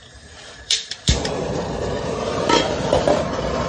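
Metal tools knocking and clinking against metal, several sharp clanks with a short ring. After a loud knock about a second in, a steady rushing noise runs underneath.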